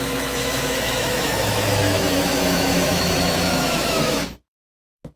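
Ryobi 4V electric screwdriver's motor running steadily while driving a wood screw, its pitch sagging slightly near the end as the screw seats, then cutting off suddenly about four and a half seconds in. A couple of small clicks follow.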